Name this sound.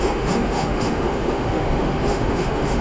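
pencil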